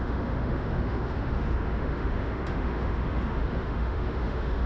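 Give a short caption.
Steady city traffic noise: a continuous low rumble of passing vehicles, with no distinct events standing out.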